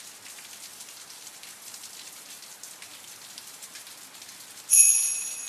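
Steady heavy rain. About four and a half seconds in, a high chime with several ringing tones strikes once and fades over about a second, a transition sting.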